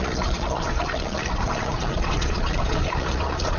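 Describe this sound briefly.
Aquarium water trickling and bubbling steadily where the surface is churned near the tank's pipe.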